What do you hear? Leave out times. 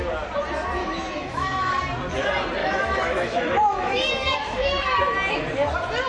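Several spectators' and players' voices talking and calling out over one another in a large indoor soccer arena.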